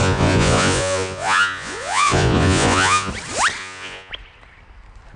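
Xplode Psycho Billy firework battery firing its last shots: sharp bangs mixed with short whistles that rise and fall in pitch. They stop about four seconds in and the sound dies away.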